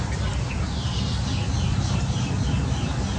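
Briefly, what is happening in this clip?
Small birds chirping.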